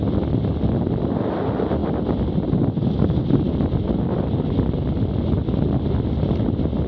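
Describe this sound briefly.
Wind buffeting the microphone of a camera on a BMW F800GS motorcycle at road speed, a steady roar that swells a few times, covering the bike's own engine and tyre noise.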